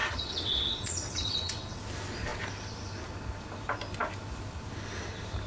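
A few light clicks and taps of small metal parts being handled: the lawn tractor's brake caliper and its studs. Birds chirp briefly in the background between the clicks.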